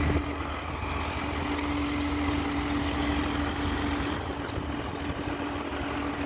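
Concrete pump truck running steadily while it pumps concrete through its boom hose, a steady engine rumble with a whine that drops in pitch near the end.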